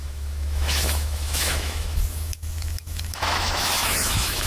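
Wind rumbling on the microphone, with rustling and three sharp clicks in quick succession about two and a half seconds in.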